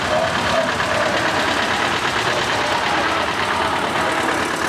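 Vintage tractor engine running at low revs close by, a steady rapid chug as it pulls a loaded wagon.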